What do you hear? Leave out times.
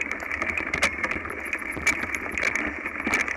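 Mountain bike rolling over a rough dirt singletrack, picked up through a handlebar-mounted camera: a steady rattle and rumble of the bike with frequent sharp knocks and clatters as it jolts over the bumpy ground.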